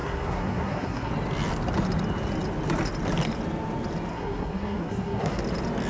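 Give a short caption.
Bicycle rolling along a paved trail: a steady low rumble of tyres and wind, with a few sharp clicks and rattles here and there.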